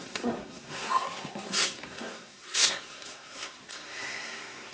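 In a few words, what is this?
breathing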